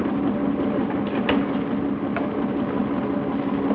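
Small electric motor of a workshop bench machine running steadily, with a few light clicks of work at it.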